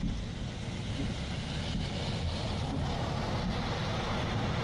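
A car driving through deep floodwater, its tyres throwing up spray: a rushing hiss of water that swells and peaks about halfway through. A few low thumps sound on the microphone.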